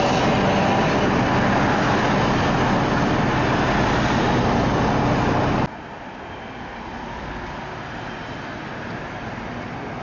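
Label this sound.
tram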